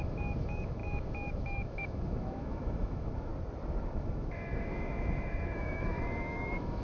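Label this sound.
variometer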